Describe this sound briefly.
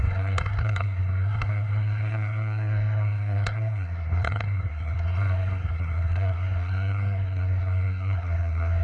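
Suzuki Quadrunner LT300 ATV engine running under way, a steady low drone that drops and rises in pitch a few times as the throttle changes. Scattered sharp clicks and rattles come through at intervals.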